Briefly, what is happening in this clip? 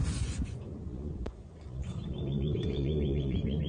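A hand rubbing and scraping over a boat's fibreglass hull edge, a series of scratchy strokes.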